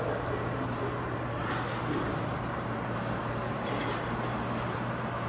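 Steady electrical hum and fan noise from battery charging and load-testing equipment running during a battery load test, with a brief clink about four seconds in.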